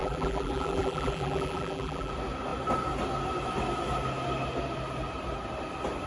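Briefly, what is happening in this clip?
Washington Metro train pulling into the station. It grows louder as it approaches.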